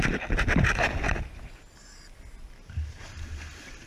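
Handling noise from a GoPro camera: a quick run of knocks and rubbing against the camera for about the first second and a half, then quieter boat background with a short low rumble about three seconds in.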